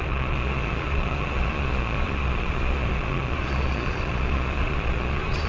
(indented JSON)
{
  "title": "bus terminal, Trieste, Italy - bus leaving station",
  "date": "2013-09-07 19:45:00",
  "description": "Trieste bus termial near main station, a bus is leaving the terminal, buzz of electrical devices and aircon.\n(SD702, AT BP4025)",
  "latitude": "45.66",
  "longitude": "13.77",
  "altitude": "10",
  "timezone": "Europe/Rome"
}